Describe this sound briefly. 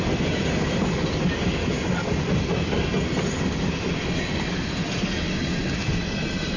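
Empty coal hopper cars of a long freight train rolling past, with a steady loud rumble and the clatter of wheels on the rails.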